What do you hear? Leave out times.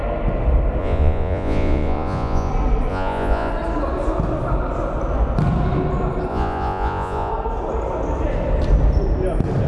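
Futsal ball being kicked and bouncing on the hard floor of a sports hall, the knocks echoing in the large hall.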